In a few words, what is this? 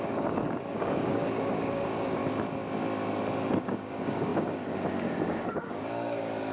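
motorcycle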